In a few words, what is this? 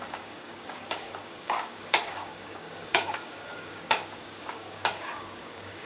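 cooking pan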